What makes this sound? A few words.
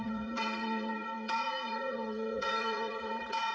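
church bell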